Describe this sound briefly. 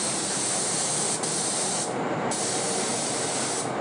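Gravity-feed spray gun hissing steadily as it atomises paint with compressed air, over a low steady hum.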